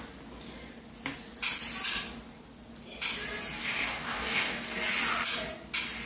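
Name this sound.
nail drill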